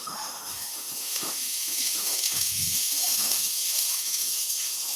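Chopped onion, garlic and green chilli sizzling in hot oil in a nonstick kadai, being sautéed and stirred with a silicone spatula. The steady sizzle grows a little louder about two seconds in.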